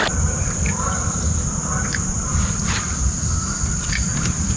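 Insects buzzing in a steady high-pitched drone over faint, quiet river ambience. A brief paddle splash sounds at the very start, and a few faint ticks follow later.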